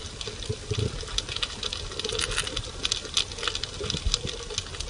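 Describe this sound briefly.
Underwater sound: a constant crackle of tiny clicks.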